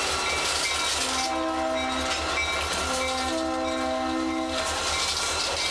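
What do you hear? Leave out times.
A freight train's cars rolling past with a steady low rumble and wheel clickety-clack. Over it.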